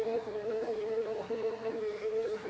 Le vent passant à travers les barrières en métal du pont fait vibrer sa structure ce qui créé cet étrange son envoutant...
The wind passing by the bridge metal structure & fences make it vibrate resulting in this beautiful droning sound...
/zoom h4n intern xy mic
France, 20 July 2016